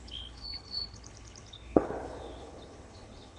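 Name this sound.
gunshot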